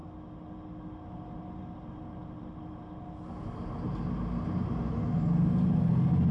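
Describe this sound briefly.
Solaris Urbino 18 III articulated bus's DAF diesel engine and Voith automatic gearbox.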